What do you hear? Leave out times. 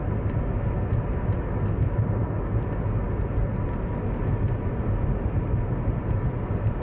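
Steady road and engine noise inside a moving car cruising down a city street, with a deep tyre rumble underneath.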